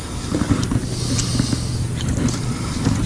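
Steady low engine-like drone, with a few soft knife scrapes and taps as a fish fillet is skinned on a plastic cutting board.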